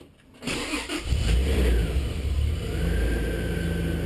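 Car engine started: the starter cranks for about half a second, the engine catches, revs briefly, then settles into a steady idle.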